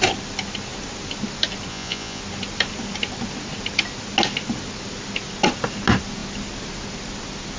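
Soldering iron tip held on a metal turret lug: faint, scattered sharp clicks and ticks over near silence, with three louder clicks between about four and five and a half seconds in.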